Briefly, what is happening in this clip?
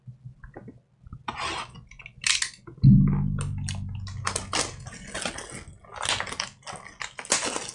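Plastic shrink wrap being torn and peeled off a sealed box of trading cards, crinkling and crackling irregularly.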